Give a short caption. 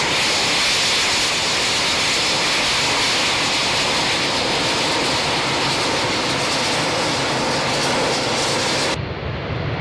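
F-35A Lightning II fighter jet engine running on the runway: a steady roar with a high whine that fades as the jet moves off.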